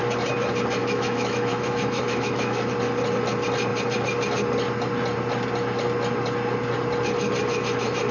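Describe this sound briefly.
Metal lathe running with a steady whine from its spindle drive, over a fine, fast rasping from the cutting tool taking a light cut on the work.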